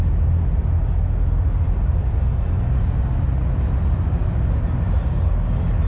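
Steady low rumble of semi-truck diesel engines idling, with an even background hiss and no break or change.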